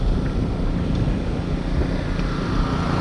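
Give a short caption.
Wind rushing over the microphone and rumble of a Xiaomi Mijia Pro electric scooter rolling on a paved path.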